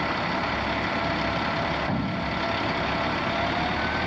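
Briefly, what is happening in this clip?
Caterpillar C13 six-cylinder diesel engine of a Kenworth T800 dump truck running at a steady idle.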